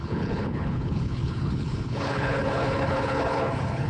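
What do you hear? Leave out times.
Nathan AirChime K5LLA five-chime horn on a Norfolk Southern SD70M-2 diesel locomotive, sounding several blasts as the train comes up to a grade crossing.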